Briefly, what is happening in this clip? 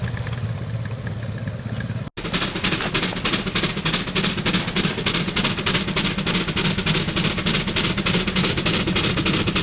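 Narrow-gauge C2 class 0-8-0 steam locomotive working towards the listener, its exhaust beats steady and growing louder as it comes.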